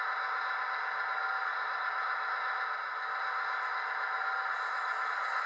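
Simulated diesel engine idling steadily from the onboard sound unit of a radio-controlled scale Volvo A40D articulated dump truck. The sound is thin, with no bass.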